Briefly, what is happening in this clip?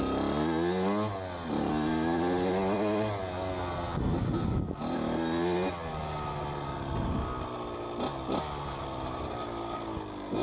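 1998 Kawasaki KX80's two-stroke single-cylinder engine revving as the dirt bike is ridden, its pitch climbing and dropping several times with the throttle and gear changes.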